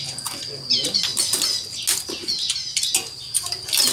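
Scattered clicks and clinks of spoons against bowls and the serving pot as people eat, one sharper clink about two seconds in, with faint small-bird chirps behind.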